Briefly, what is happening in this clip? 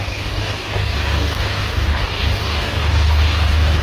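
Small water splashes and trickling as goldfish are let go from a hand into a garden pond, with a few short sharp splashes.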